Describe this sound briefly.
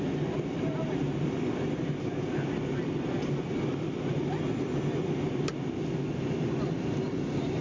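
Steady cabin noise inside an Airbus A320-family airliner during its descent: an even, low drone of the jet engines and the air rushing past the fuselage, heard from a window seat.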